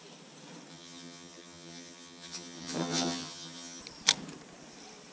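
Handling noise as a float rod is swept up to strike: a brief rustling whoosh with a low rumble about two and a half seconds in, then one sharp click about a second later.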